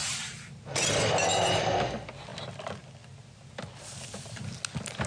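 A short noisy crash with a shattering sound about a second in, lasting about a second, after a brief fainter rush of noise at the start.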